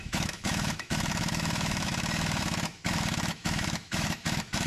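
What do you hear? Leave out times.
Pneumatic impact wrench hammering on the 22 mm primary clutch bolt of a Can-Am Maverick X3 to break it loose.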